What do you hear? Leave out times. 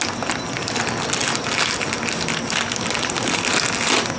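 Plastic birdseed bag crinkling and rustling in the hands, in irregular crackles, as a peanut-butter-coated pine cone is worked around inside it.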